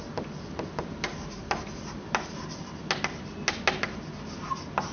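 Chalk writing on a chalkboard: a word written out as faint, irregular taps and short scratches of the chalk, about a dozen in all.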